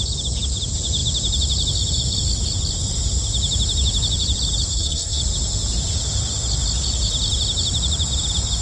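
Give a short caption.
Insects chirping outdoors: a steady high-pitched buzz.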